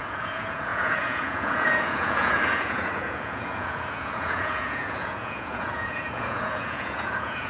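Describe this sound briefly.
Double-stack intermodal container train passing fast and close: a loud, steady rolling noise of steel railcar wheels on the rails.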